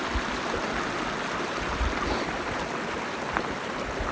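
Shallow stream running over stones with a steady rushing, trickling sound.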